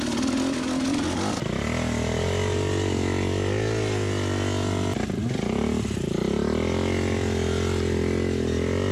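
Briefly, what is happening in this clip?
Dirt bike engine revving hard, its pitch rising and falling as the throttle is worked.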